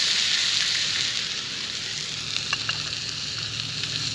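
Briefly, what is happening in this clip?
Fish fillets sizzling steadily as they fry in grease in a small skillet.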